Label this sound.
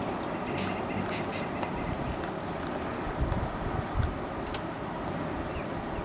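hummingbird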